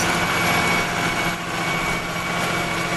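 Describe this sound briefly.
Claas tractor's diesel engine running steadily under load as it pulls a Kverneland plough.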